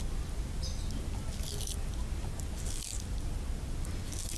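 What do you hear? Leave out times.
African spurred (sulcata) tortoise biting into a crisp white vegetable stalk.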